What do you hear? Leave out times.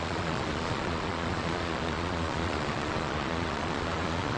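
Steady rush of a mountain river running over stones and small cascades.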